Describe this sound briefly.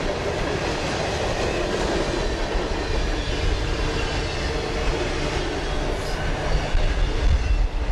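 Freight train of covered hopper cars and boxcars rolling past at close range: a steady rumble with the wheels clattering over the rail.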